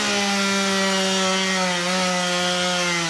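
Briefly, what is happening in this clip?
Gas chainsaw run in several spells: a few knocks first.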